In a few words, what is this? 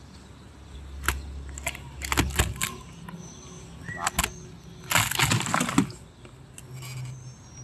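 breaking wood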